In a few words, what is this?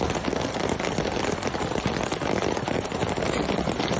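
rain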